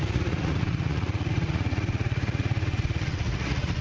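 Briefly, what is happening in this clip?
Small motorcycle's engine running steadily as it rides along, heard close up from the rider's seat with a fast low pulsing.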